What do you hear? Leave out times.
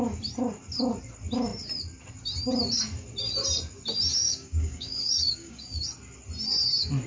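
Young pigeon squab begging while being hand-fed.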